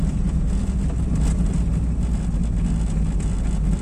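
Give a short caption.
Car driving, heard from inside the cabin: a steady low engine and tyre rumble over brick paving.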